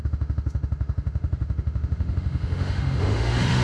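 Honda CRF110F pit bike's small single-cylinder four-stroke engine chugging at low revs with even, rapid pulses, then revved up and louder about three seconds in as the bike is ridden on through snow.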